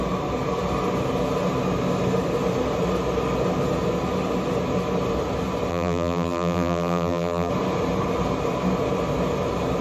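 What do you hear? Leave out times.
Propane torch burning steadily with a continuous rushing flame noise, heating a branding iron.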